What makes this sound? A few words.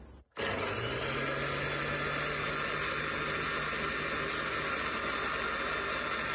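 blender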